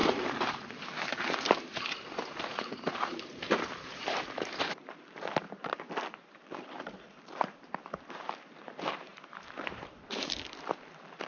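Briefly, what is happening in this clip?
Footsteps of hikers on a dirt trail through brush: irregular scuffs and clicks.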